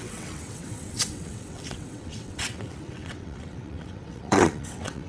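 Scattered handling noises: a few light clicks and short rustles over a low steady background, the loudest a brief scraping rustle about four seconds in.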